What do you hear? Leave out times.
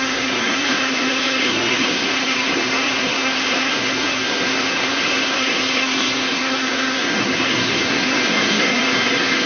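CNC milling center machining a steel index plate.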